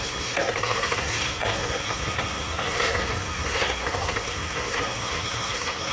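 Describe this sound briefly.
Cordless drill spinning a flexible rotary cleaning rod inside a dryer vent duct to clear a lint blockage: a steady motor whine that shifts slightly in pitch now and then, with irregular knocks and rattles as the spinning rod slaps against the duct and vent hood.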